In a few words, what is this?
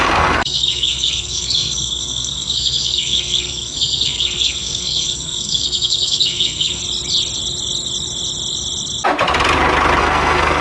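toy motor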